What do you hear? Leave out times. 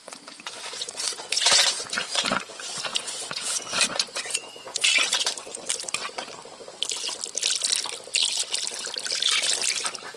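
Water splashing and trickling in irregular bursts.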